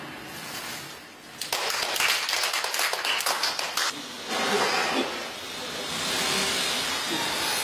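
A small crowd applauding: a dense patter of hand claps starting about one and a half seconds in and lasting a couple of seconds, with a shorter burst of clapping shortly after.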